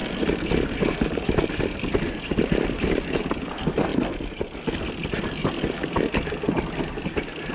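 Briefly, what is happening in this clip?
Mountain bike being ridden down a dirt singletrack: a steady rumble of knobby tyres over dirt and roots, broken by many small knocks and rattles from the bike's chain and frame over rough ground.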